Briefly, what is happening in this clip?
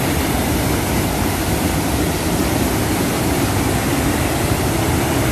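Steady roar of a river waterfall pouring over a rock ledge into whitewater rapids, heard close up.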